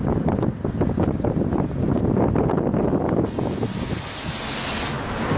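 Inside a moving city bus: the body and fittings rattle and knock over a low rumble. About three and a half seconds in comes a sharp hiss of compressed air, lasting a second and a half, typical of the air brakes as the bus pulls up.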